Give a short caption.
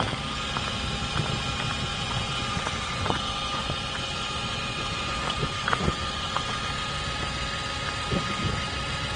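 Cordless drill's electric motor, its battery removed and running straight off solar panels, turning a propeller shaft as the outboard of a small dinghy: a steady, even whine. A few short knocks sound now and then.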